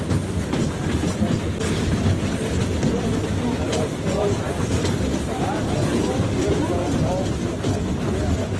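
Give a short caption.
Narrow-gauge railway coach of the Furka cog steam railway rolling along the track, heard from an open window as a loud, steady rumble scattered with small clicks.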